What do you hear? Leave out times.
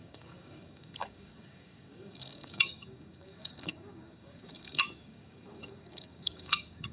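Wet, muddy cast net being handled and spread out on grass: short crackling, squelching rustles.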